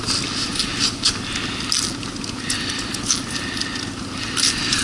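Handling of a small caught taimen in the hands: scattered light clicks, taps and rustles over a steady low background noise.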